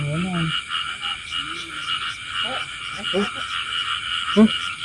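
Night chorus of many frogs calling at once, a steady, rapidly pulsing trill with several calls a second.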